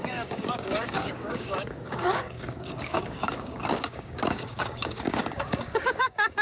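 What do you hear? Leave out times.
Skateboard wheels rolling on smooth concrete, broken by sharp cracks of the tail popping and the board landing as flatground tricks are tried.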